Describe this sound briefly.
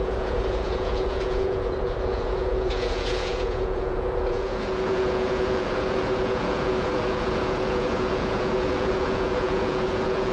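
The Mega Smeralda ferry's machinery drones steadily, heard from the open deck: a broad rumble with two held humming tones.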